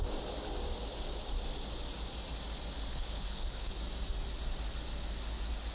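Trackside ambience: a low, uneven rumble of wind on the microphone under a steady high drone of insects, with no train close enough to stand out.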